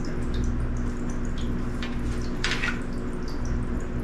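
Aquarium filter running: a steady low hum with small trickling drips and ticks of water, and a brief rustle of clothing being handled about two and a half seconds in.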